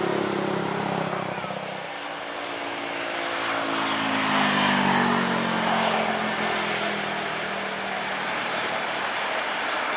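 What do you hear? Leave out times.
Jet engines of an Air Macau Airbus A320 running at high power on its takeoff roll: a continuous roar that swells and fades.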